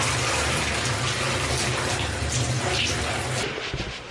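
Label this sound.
water tap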